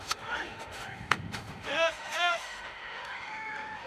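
A baseball popped up and caught in a fielder's leather glove at close range: a sharp smack of ball into glove about a second in, after a lighter click. A couple of voices call out just after.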